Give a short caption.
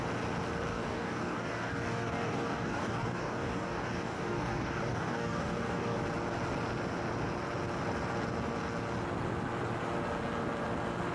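Six Chuter Paragon powered parachute's engine and pusher propeller running steadily in level flight, heard from the pilot's seat.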